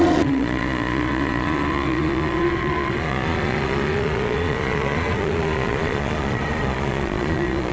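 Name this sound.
motorcycle engine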